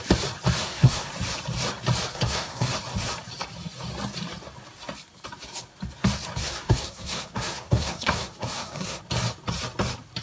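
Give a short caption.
Bare hands kneading a damp bulgur-and-isot çiğ köfte mixture in a dimpled metal pan: continuous rubbing and squashing with many short, irregular knocks. This is the long kneading stage that brings the mixture to consistency.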